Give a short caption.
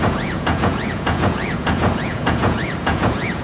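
A doypack zipper pouch making machine running.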